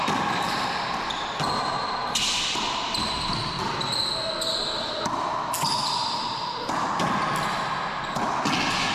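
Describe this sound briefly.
Racquetball ball struck by racquets and bouncing off the walls and hardwood floor of an enclosed court: a string of sharp, echoing hits.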